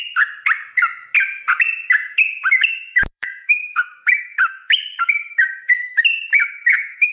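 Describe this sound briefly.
Yellow-vented bulbul (trucuk) singing in 'ropelan' style.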